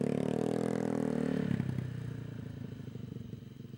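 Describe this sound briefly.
Honda PCX150 scooter's single-cylinder four-stroke engine through a LeoVince GP-Corsa full exhaust, catching and idling.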